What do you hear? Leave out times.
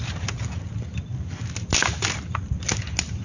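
Thin dry twigs being snapped by hand, one after another.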